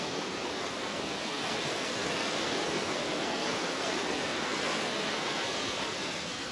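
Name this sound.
ocean surf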